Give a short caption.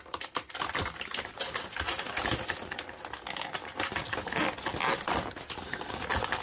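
Thin clear plastic blister packaging crackling and clicking as it is flexed and a small part is worked free of it: a rapid, irregular run of small clicks.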